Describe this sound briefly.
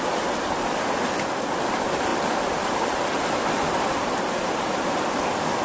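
Fast, turbulent water of the Botan River rushing past the rocks at its bank: a steady, even rush of flowing water with no breaks.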